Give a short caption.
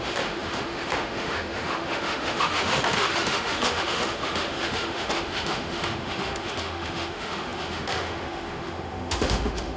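Boston Dynamics SpotMini quadruped robots walking through a doorway: irregular taps and clacks of their feet on the hard floor over a steady electric hum.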